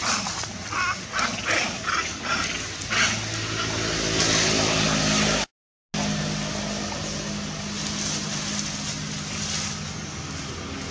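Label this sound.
animal calls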